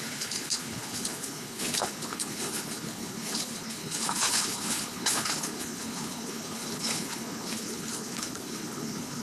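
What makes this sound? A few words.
handling noise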